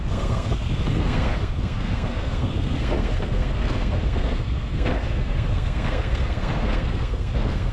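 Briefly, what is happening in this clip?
Wind buffeting the camera microphone of a mountain bike moving at speed, a heavy steady rumble, with tyres crunching over loose gravel and dirt and short rattles from the bike on the rough trail.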